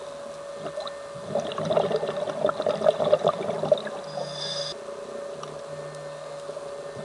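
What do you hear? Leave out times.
Scuba diver's exhaled bubbles from the regulator, heard underwater through the camera housing.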